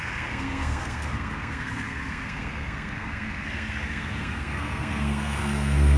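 Steady hiss with a low motor-vehicle engine hum that grows louder about five seconds in.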